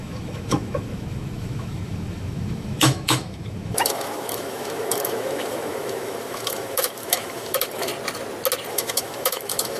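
Click-type torque wrench and socket on the sprocket bolts. There are two sharp clicks about two and a half seconds in, then a run of quick ratchet ticks and clicks, as the bolts are tightened to 15 N·m.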